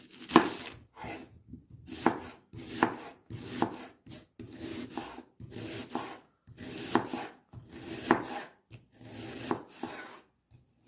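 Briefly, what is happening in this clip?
Kitchen knife slicing an onion on a wooden cutting board.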